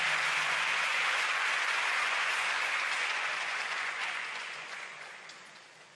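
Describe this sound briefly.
Rink audience applauding.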